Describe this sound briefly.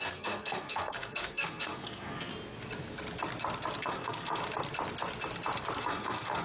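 Wire whisk beating malpua batter in a glass bowl, the wire loops clicking rapidly against the glass.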